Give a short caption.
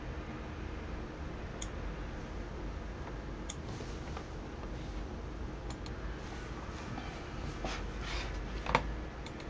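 Scattered faint clicks of a computer mouse over a low steady hum.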